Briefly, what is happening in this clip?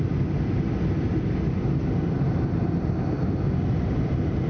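Steady cabin noise inside a Boeing 737-800 descending to land: a low, even rumble of its CFM56-7B engines and the airflow past the fuselage, with a faint high whine above it.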